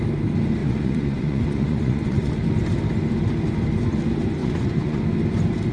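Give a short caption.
Cabin noise of a Boeing 737 jet airliner taxiing: a steady low rumble from the jet engines at low thrust, with a faint steady high whine.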